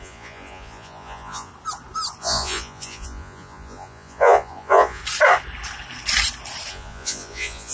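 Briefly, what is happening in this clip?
Puppy giving short, high yips and barks, singly or two or three close together.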